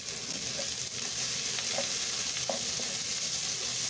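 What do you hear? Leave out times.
Omena (small dried fish) frying with tomatoes, onions and coriander in an oiled non-stick pan, sizzling steadily while a wooden spoon stirs and scrapes through it, with a handful of light taps of the spoon against the pan.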